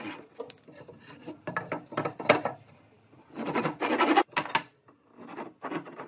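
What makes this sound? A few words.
woodworking tool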